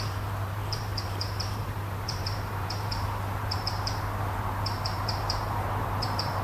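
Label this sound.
chirping animal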